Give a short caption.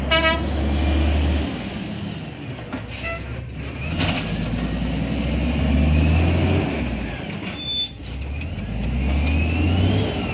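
Diesel garbage truck pulling along the street, its engine revving up and dropping back several times, with sharp air-brake hisses and brief whining glides.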